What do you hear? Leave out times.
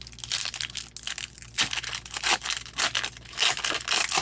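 Foil trading-card pack wrapper being torn open and crinkled: a few faint taps.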